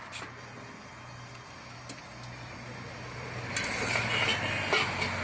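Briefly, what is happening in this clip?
Highway traffic passing, its noise swelling and fading as vehicles go by.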